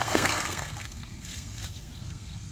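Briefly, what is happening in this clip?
Shallow muddy water sloshing as someone wades.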